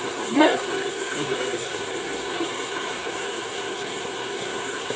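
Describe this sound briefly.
Handheld hair dryer blowing steadily on short hair, a constant rush of air with a steady motor whine.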